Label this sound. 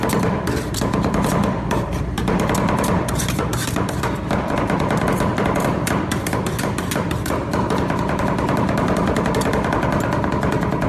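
spatula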